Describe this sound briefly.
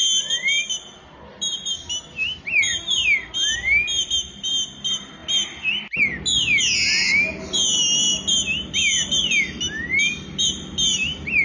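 Female green-winged saltator (trinca-ferro) calling to solicit a male for mating: a rapid, unbroken run of short upward-sliding whistled notes mixed with clusters of high chirps.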